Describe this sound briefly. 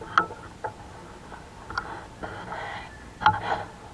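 Close handling noise from a hunter shifting with his gun: a few sharp clicks and short rustles scattered over quiet woods.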